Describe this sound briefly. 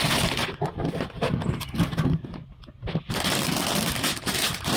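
Crinkling and tearing of a cardboard box and clear plastic parts bags as they are opened and handled. It comes in uneven stretches.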